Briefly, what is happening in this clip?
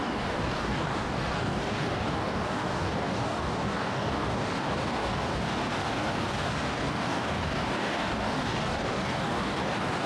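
River rapid rushing.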